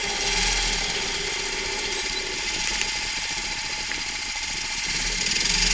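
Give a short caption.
Rental kart engine heard through an onboard camera mounted on the kart, over rattling and hiss.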